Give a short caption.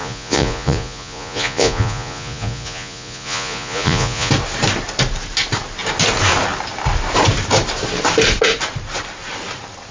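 Irregular knocks, taps and scrapes of a sheet of OSB board being handled and pushed into place against a wooden stud wall.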